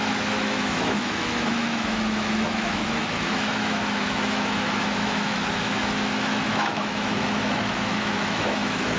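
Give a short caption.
Backhoe loader's engine running steadily under load as the arm and bucket work, its pitch shifting slightly up and down.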